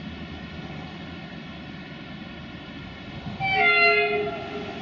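Horn of an approaching Romanian 060-EA1 (class 41) electric locomotive, sounded once for about a second past the middle, its pitch sagging slightly, over a steady low rumble of the oncoming train.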